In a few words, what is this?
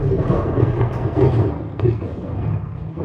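lion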